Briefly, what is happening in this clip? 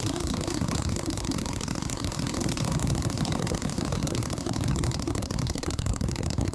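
Pneumatic sand rammer hammering rapidly, packing molding sand into a flask.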